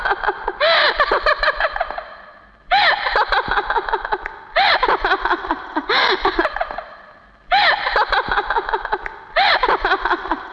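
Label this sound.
laughter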